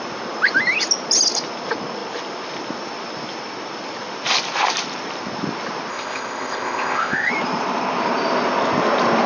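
Insects buzzing steadily in a thin high drone, with a few short high squeaks over it, the loudest about a second in and a sharp burst about four seconds in.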